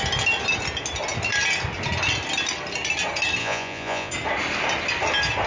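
Capiz shell wind chime stirring in the breeze: thin shell discs knocking together in light, irregular clinks with short high ringing notes.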